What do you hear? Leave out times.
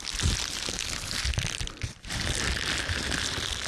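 Bubble wrap crinkled and rustled close to the microphone, a dense crackling in long stretches broken by brief pauses.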